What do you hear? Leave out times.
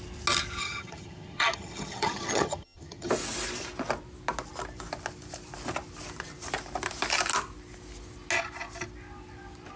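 Hands handling small hard items: plastic storage drawers sliding and clacking, and keychain pieces clicking and clinking as they are picked out and set down on a table. The clicks come in quick irregular runs.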